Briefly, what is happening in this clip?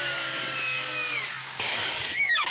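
Cordless drill driving wood screws into timber: a steady motor whine with high squeals from the screw turning in the wood.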